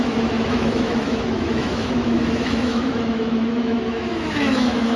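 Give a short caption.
IndyCar race cars with 2.2-litre twin-turbocharged V6 engines passing at speed on the front straight, with an engine drone throughout. The pitch falls as each car goes by.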